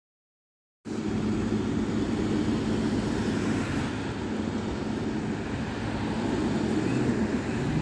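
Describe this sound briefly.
Otokar city bus howling.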